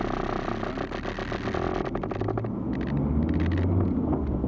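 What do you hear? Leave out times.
Car cabin noise while driving: engine and road noise heard from inside the car.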